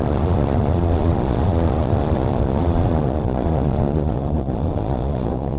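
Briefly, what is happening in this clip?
Motorcycle engine running at road speed, heard through heavy wind and road noise on a bike-mounted camera's microphone.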